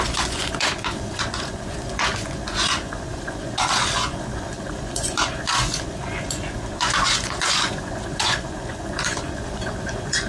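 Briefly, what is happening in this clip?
Metal spoons and forks clinking and scraping against a stainless steel pot and a metal tray of noodles as food is scooped and served: irregular sharp clinks all through.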